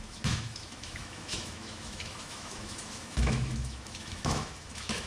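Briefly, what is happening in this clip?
Steady rain, with four heavy low thumps.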